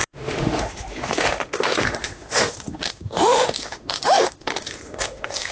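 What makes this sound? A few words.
plastic packaging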